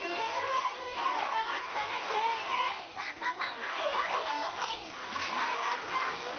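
A group of children talking and calling out at once, many high voices overlapping.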